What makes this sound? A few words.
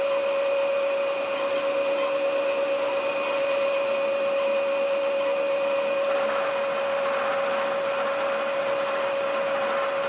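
milling machine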